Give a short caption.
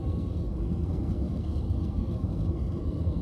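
Steady low cabin noise of a Ryanair Boeing 737's jet engines and airflow during the climb after takeoff, heard from inside the passenger cabin.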